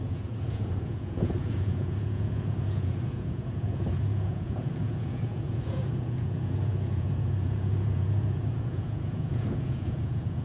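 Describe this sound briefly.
Inside a 2012 NABI 40-SFW transit bus under way, with its Cummins ISL9 diesel engine running as a steady low rumble, the climate system off.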